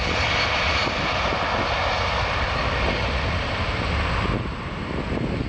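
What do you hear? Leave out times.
Boeing C-17 Globemaster III's four turbofan jet engines running loud, a deep rumble under a high whine.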